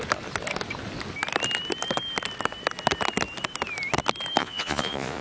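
Handheld metal detector's audio tone: a steady high whine that begins about one and a half seconds in and lasts nearly four seconds, wavering slightly and dipping briefly near the end, over irregular crunching clicks.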